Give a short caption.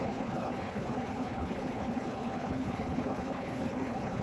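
A fan running with a steady whir and a faint constant hum, unchanging throughout.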